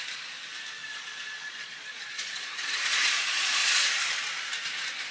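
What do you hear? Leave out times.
Battery-powered Plarail Shinkansen toy train running on plastic track.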